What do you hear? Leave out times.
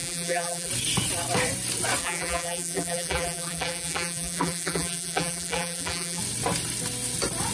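Sliced onions sizzling in olive oil in a frying pan, stirred with a spatula that scrapes and taps against the pan, giving many sharp clicks over a steady sizzle.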